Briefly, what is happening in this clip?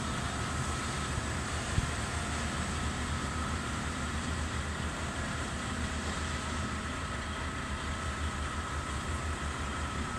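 Diesel engine of a wheeled excavator running steadily.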